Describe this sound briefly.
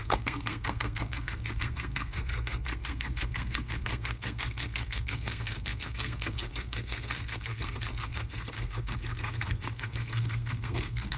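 Two guinea pigs chewing celery stalks and leaves: a fast, irregular run of small crisp crunches and tearing, with a few louder crunches now and then.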